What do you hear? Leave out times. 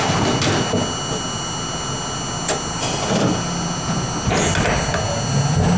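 R42 subway car standing at a platform, heard from inside the front car: a few scattered clunks and knocks.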